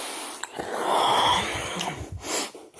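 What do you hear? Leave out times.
A person breathing noisily close to the microphone while biting and chewing chocolate.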